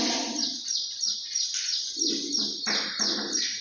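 A bird chirping over and over: a quick run of short falling chirps, about four a second. Under it are a few short scrapes of chalk writing on a chalkboard.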